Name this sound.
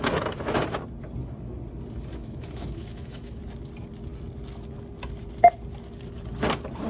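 barcode scanner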